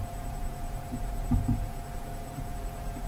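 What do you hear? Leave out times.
Steady electrical hum and low rumble of background noise, with a few soft, low thumps.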